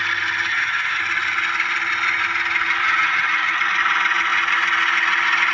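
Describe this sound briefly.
HO scale model train, a diesel locomotive pulling coil steel gondolas, rolling along the track with a steady rattle of metal wheels on the rails.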